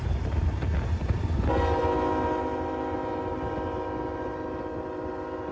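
Locomotive multi-chime air horn sounding one long, steady blast, starting about one and a half seconds in, over a low rumble.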